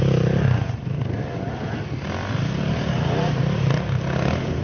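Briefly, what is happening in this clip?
Several off-road dirt bike engines running and revving up and down as the bikes ride past on a muddy woodland trail, the sound swelling and easing as each one passes.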